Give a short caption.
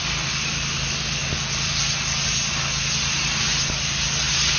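High-pressure water jet from a pressure washer wand hissing steadily as it blasts grime off a concrete patio, over a steady low hum from the pressure washer.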